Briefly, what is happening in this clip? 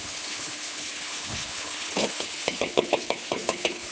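Chicken in thick red chili sauce sizzling and simmering in a wok, over a steady faint hum.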